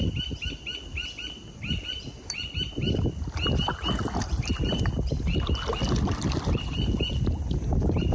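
A bird calling a rapid string of short, repeated high notes, several a second, broken by brief pauses. Under it runs a low rumble of wind on the microphone and knocks from movement in the kayak, which grows louder near the end.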